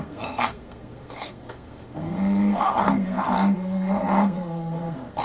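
Small dog growling over her bowl of ice cream, guarding her food: a brief growl at the start, then a longer steady one from about one and a half to four and a half seconds in. A few short sharp clicks fall between the growls.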